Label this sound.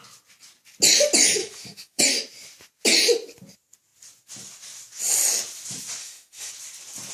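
cough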